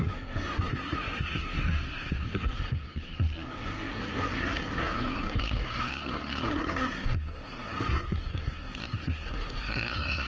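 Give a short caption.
Dirt bike engine under hard throttle, its pitch rising and falling again and again with throttle and gear changes. Low thumps and wind rumble come through on the helmet-mounted camera over the rough track.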